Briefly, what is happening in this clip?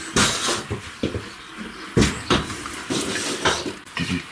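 Scattered knocks and thumps of someone walking through a narrowboat cabin.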